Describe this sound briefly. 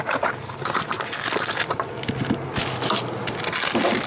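Foil wrapper of a trading-card pack crinkling as hands handle it, with scattered taps and crackles.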